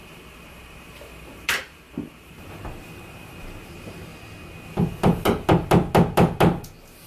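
Hammer tapping a nail into the wall to hang a picture frame: one sharp knock early, then a fast run of about nine light taps, and one more tap near the end.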